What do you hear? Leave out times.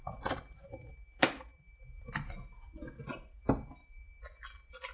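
Handling of a cardboard snack-cake box and plastic-wrapped mini snack cakes: irregular crinkling and rustling.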